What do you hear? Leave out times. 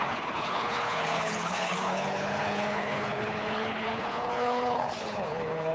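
Drift cars' engines revving hard, pitch rising and falling again and again as they slide through corners, with tyres squealing and skidding. The sound changes abruptly a few times as one car gives way to another.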